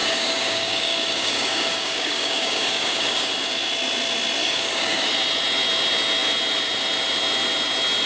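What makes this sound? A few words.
electric blower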